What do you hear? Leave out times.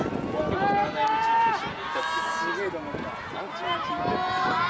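Several voices at the trackside shouting encouragement to passing middle-distance runners, the calls overlapping with hardly a break.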